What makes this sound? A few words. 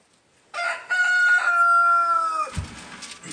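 rooster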